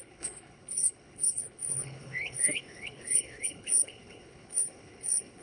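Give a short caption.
Northern cardinal nestlings begging to be fed.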